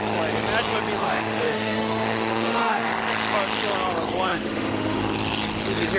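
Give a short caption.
Unlimited hydroplane's Rolls-Royce aircraft engine running at speed, a steady drone.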